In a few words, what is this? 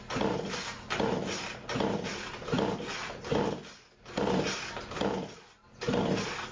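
hand tool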